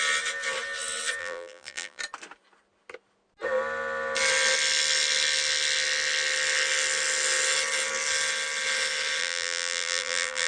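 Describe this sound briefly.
Scroll saw running and cutting thin wood along a paper pattern: a steady motor hum with the fast rasp of the reciprocating blade.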